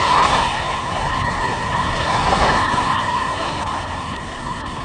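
Small surf washing up onto the sand at the water's edge, a steady rush that swells about half a second in and again around two and a half seconds.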